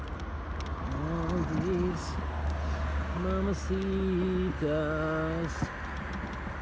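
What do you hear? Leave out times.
Steady low rumble of wind and tyres while riding a bicycle downhill, with scattered light rattling clicks.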